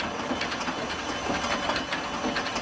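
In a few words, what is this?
aircraft engine starter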